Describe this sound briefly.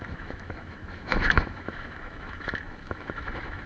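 Mountain bike descending a rough dirt and rock singletrack: a steady rush of tyre and trail noise with the bike rattling, broken by sudden loud jolts as it hits bumps.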